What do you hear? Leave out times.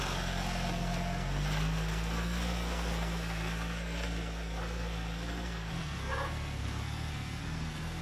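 UAZ-469 off-roader's engine running as it drives along a rough dirt track.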